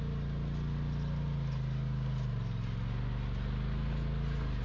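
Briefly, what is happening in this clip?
Off-road vehicle engine running under changing throttle on a rough trail, its note rising and falling, with some clatter.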